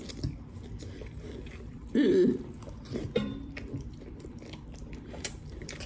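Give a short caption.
Close-miked eating.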